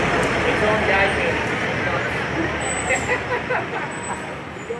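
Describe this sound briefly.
Fire trucks rolling past in a parade, their engines running under steady crowd and street noise.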